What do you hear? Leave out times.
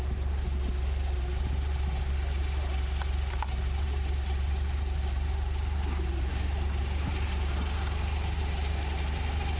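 Automobile engine converted for aviation, fitted to a microlight powered hang glider trike, running steadily at a constant speed.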